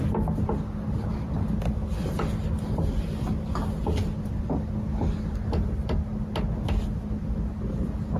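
Nylon shell of a down sleeping bag rustling and crinkling in short scuffs as it is pulled up and around someone sitting in it, over a steady low hum.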